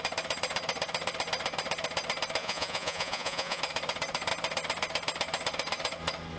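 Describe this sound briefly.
Hydraulic guardrail post driver hammering a steel post into the ground.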